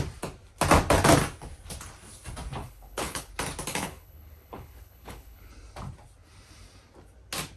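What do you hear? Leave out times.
A large stuffed plush horse being torn apart by hand: several sharp bursts of fabric and seams ripping, mixed with thumps and rustling as the toy is pulled and handled.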